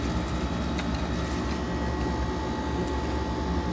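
Steady low hum of room background noise, with a faint click about a second in.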